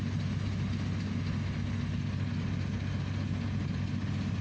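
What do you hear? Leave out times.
Fortschritt E512 combine harvester's diesel engine running steadily while the machine cuts grain.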